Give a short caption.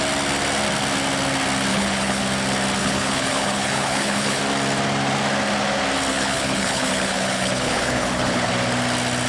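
Antique farm tractor engine running hard while pulling a weight sled, a steady engine note whose pitch wavers a little.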